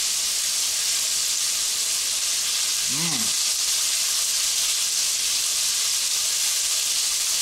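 Chicken strips deep-frying in a pot of hot vegetable oil, a steady sizzling hiss. About three seconds in, a short hummed "mmm" from someone eating rises and falls in pitch.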